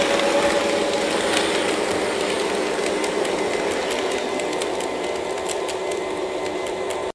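HO-gauge model train cars running past on the layout track: a steady rolling noise with scattered sharp ticks as the wheels cross rail joints and points. It cuts off suddenly near the end.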